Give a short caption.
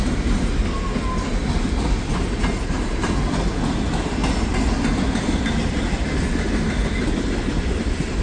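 Norfolk Southern coal train's hopper cars rolling past close by: a steady, low rumble of steel wheels on the rails.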